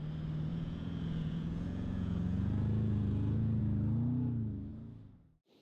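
A four-wheel drive's engine running and revving, its pitch rising and falling. It fades in at the start and fades out near the end.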